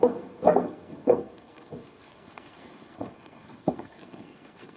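A flywheel being fitted onto an LS3 V8's crankshaft flange, giving sharp metallic knocks and clicks: four quick ones in the first second and a half, then two more, spaced out.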